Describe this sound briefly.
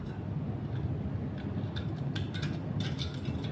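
Irregular light clicks and ticks of thin tin-can metal strips being cut and bent outward by hand, over a steady low hum.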